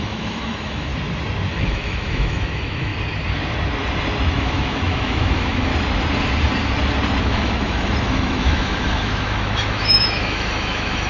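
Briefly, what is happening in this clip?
Kashima Rinkai Railway diesel railcar pulling into the station, its rumble building as it comes in.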